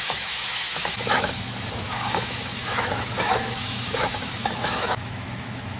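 Sliced red onions, ginger and garlic sizzling in hot oil in a metal pan, with a spatula stirring and scraping through them several times. The sizzle turns softer about five seconds in.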